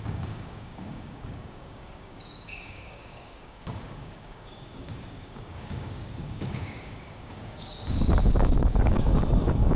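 Basketball bouncing on a hardwood gym court, with brief high squeaks of sneakers. About seven and a half seconds in, a loud rumbling buffeting noise on the microphone takes over.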